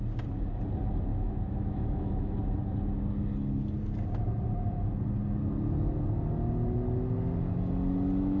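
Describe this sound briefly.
BMW M135i (F40) 2.0-litre turbocharged four-cylinder under hard driving, heard from inside the cabin over tyre and wind noise. The engine note rises and falls with throttle and gear changes.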